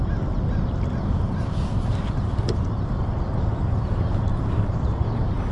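Kayak being tied off to a fallen log: a few light clicks from the mooring clamp and line being handled, over a steady low rumble.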